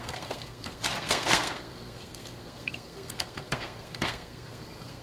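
Pieces of corn on the cob dropped by hand into a disposable aluminium pan of buttery liquid: scattered light knocks and clatters, with a louder noisy rustle about half a second in.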